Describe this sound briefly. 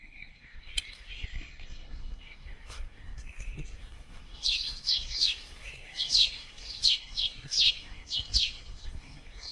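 Garden ambience of birds chirping, growing louder.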